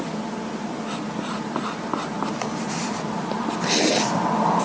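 Pencil lead scratching faintly on paper in short sketching strokes, with a brief louder swish about three and a half seconds in.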